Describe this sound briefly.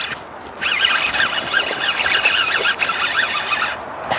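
A short falling cry.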